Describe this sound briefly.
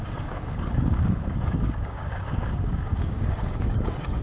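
Wind rumbling on the microphone.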